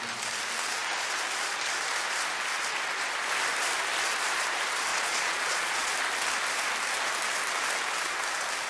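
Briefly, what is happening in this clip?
Audience applauding steadily in a hall after a brass band piece, the band's last chord dying away in the first moment.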